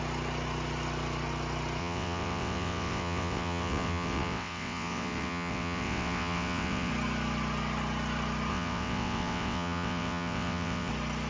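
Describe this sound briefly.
Portable generator engine running steadily, supplying power during an outage.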